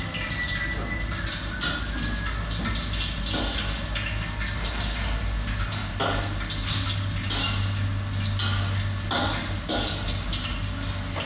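Kitchen clatter: scattered clinks and knocks of bowls, pots and utensils being handled on a counter, the loudest about nine seconds in, over a steady low hum.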